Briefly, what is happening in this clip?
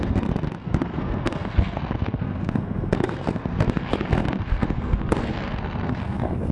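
Dense fireworks: a constant barrage of bangs and crackling from many rockets and firecrackers going off at once.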